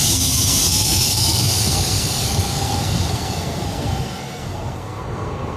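Kyoto subway train departing along a platform lined with screen doors: a rumble of wheels and motors with a rush of air, loudest about half a second in and fading as the last cars pull away.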